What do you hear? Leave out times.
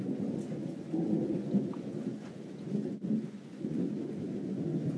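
Heavy rain in a thunderstorm.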